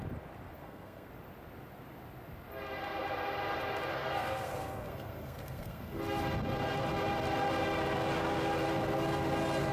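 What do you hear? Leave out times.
A CSX diesel freight locomotive's air horn sounds three blasts for a grade crossing, the last one long, and it drops in pitch as the locomotive passes. The horn gives way to the loud rumble and clickety-clack of the intermodal cars rolling by at speed.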